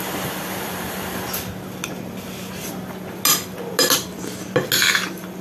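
Metal spoon clinking and scraping against a dinner plate while eating: a few sharp clinks, most of them between about three and a half and five seconds in, over a faint steady hum.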